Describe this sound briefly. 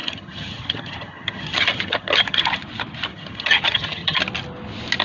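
Plastic wrapping crinkling and tearing as a set of new brake pads is unwrapped by hand.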